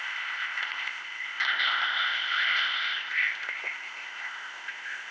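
A person jumping feet-first or diving into a pool: a sudden faint splash a little under one and a half seconds in, followed by a second or two of churning water as he surfaces and swims.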